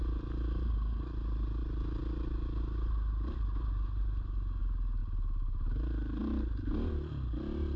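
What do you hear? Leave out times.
450cc single-cylinder four-stroke enduro motorcycle ridden off-road, its engine rising and falling with the throttle.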